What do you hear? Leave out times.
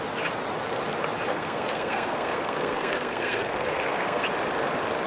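Outdoor ambience.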